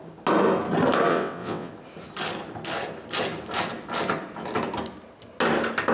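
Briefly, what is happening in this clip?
Hand ratchet with a T40 Torx bit clicking in quick runs of strokes as it drives the tailgate handle's screws in.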